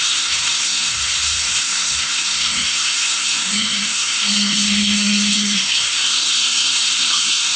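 Mushrooms sizzling faintly on a hot nonstick grill pan: a soft, steady hiss.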